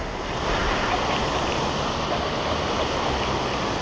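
Steady outdoor rush of wind on a GoPro's microphone, with a low, uneven rumble.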